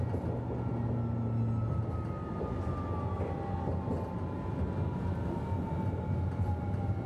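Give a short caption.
Alstom Citadis tram's traction drive whining down in pitch as the tram brakes, sliding lower quickly as it comes to a stop.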